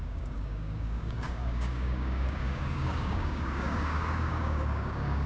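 City street traffic: a motor vehicle's low engine rumble and tyre hiss, the hiss building through the middle as it passes close.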